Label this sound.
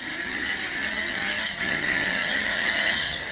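motorcycle engine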